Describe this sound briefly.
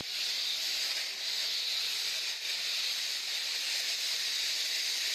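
Gesture-controlled 4WD twisting RC stunt car's electric motors and gearboxes whirring as it drives and spins on a hard floor: a steady high hiss-like whir that cuts out briefly a few times.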